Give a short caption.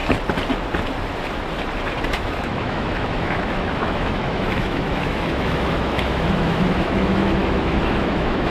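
Mountain bike clattering over a rocky singletrack, its tyres and frame knocking on the rocks under a steady rushing noise.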